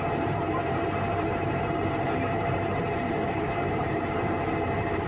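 Inside a KiHa 11 diesel railcar: its Cummins diesel engine running at a steady, unchanging note, with a steady whine above the hum.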